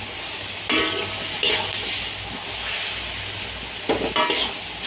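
Pork intestine and pineapple sizzling in a wok over high heat while cornstarch slurry is stirred in, with a metal spatula striking and scraping the wok in several sharp, ringing clanks.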